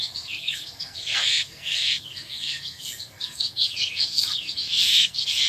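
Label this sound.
bird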